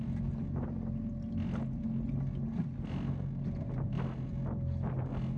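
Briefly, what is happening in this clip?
Boat engine running steadily at a constant pitch, with frequent short knocks and wind buffets over it.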